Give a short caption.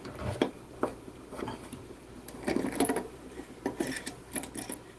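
Screwdriver working screws loose inside a metal guitar-pedal enclosure: irregular small clicks, clinks and scrapes of metal on metal as the control board is taken out.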